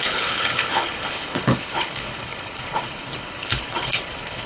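A few faint, scattered clicks and light rustling of hands handling a sheet of adhesive foam pads and paper on a craft mat.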